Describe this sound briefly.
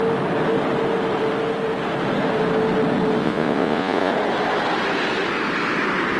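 B-52 Stratofortress turbojet engines running, a steady whine over a rushing hiss.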